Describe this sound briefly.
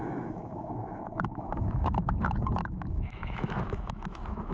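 Muffled sloshing and gurgling of creek water, heard with the microphone dipped under the surface of a shallow pool.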